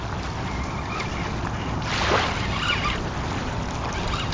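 Wind rumbling on the microphone over small waves lapping the beach, with a brief louder rushing hiss about two seconds in.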